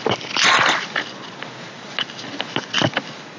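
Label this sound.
computer mouse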